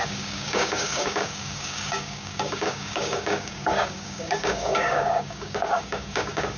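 Wooden spatula stirring and scraping rice string hoppers (idiyappam) in ghee and milky almond paste around a non-stick pan over low heat, with irregular scrapes and taps against the pan over a sizzle.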